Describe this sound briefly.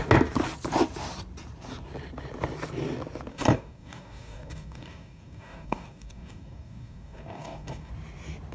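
A cardboard product box being handled and turned over on a wooden tabletop: scrapes, rubs and knocks.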